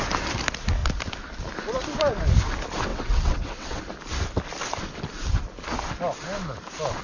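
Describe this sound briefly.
Footsteps on frost-covered grass and ground: irregular low thuds and rustles.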